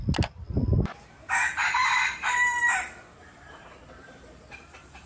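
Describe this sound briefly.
Roosters crowing, three separate crows.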